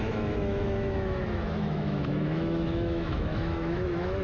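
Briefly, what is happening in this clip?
Yamaha Phazer snowmobile's two-stroke twin engine running under way, its pitch rising and falling with the throttle.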